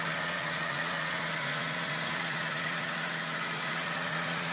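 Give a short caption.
Zetor tractor's diesel engine running steadily as the tractor drives along, heard from inside the cab.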